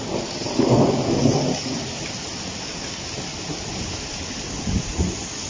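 Heavy rain falling steadily, with a rumble of thunder about half a second in and a shorter one near the end.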